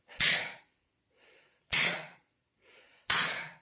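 A gloved hand slapping a man's bare chest hard in a percussive chest massage: three sharp slaps about a second and a half apart, each with a short rush of breath as he exhales on the strike, and faint breaths between.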